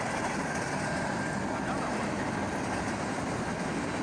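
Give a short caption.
Freight train cars rolling past at a road crossing: a steady rumble and clatter of steel wheels on the rails.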